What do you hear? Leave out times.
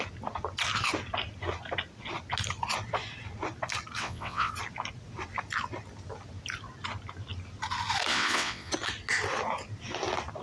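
A red apple being bitten and chewed by a person close to the microphone: repeated crisp crunches all through.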